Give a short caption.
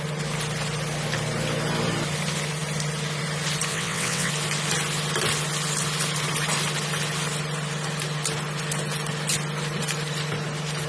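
Wontons deep-frying in a pan of hot oil: a steady sizzle with scattered sharp pops and crackles.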